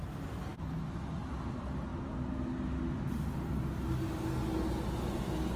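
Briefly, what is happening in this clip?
Street traffic: a steady low rumble of motor vehicles.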